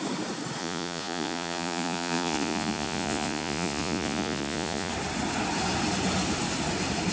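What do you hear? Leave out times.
Freight cars of a manifest train rolling past close by: a steady loud rumble and rattle of steel wheels on the rails.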